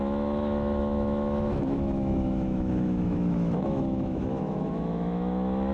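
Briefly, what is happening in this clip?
Aprilia Tuono V4 1100's V4 engine accelerating through the gears. Revs climb and drop sharply at each upshift, several times over.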